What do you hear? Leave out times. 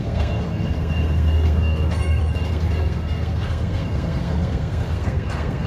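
Freight train of autorack cars rolling slowly past: a steady low rumble of wheels on rail with occasional clicks over the joints. A faint, steady high-pitched whine runs over it.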